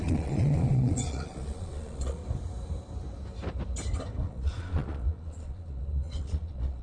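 Electric narrow-gauge MBC passenger train pulling away. A low hum stops about a second in, then the wheels click several times at irregular intervals over rail joints and points, growing fainter as the train recedes.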